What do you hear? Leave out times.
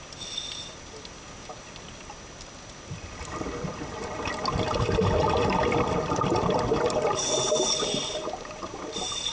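A scuba diver breathing slowly through a regulator underwater.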